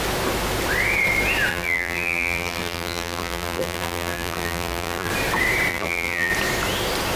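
Songbirds singing short phrases of quick rising and falling whistled notes, twice, over a steady low outdoor background hush; a few sharp ticks, one about halfway through.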